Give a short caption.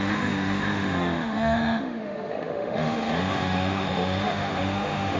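Two-stroke chainsaw cutting into a felled tree trunk, its engine running at high revs under load with a wavering pitch. It drops back toward idle several times and revs up again.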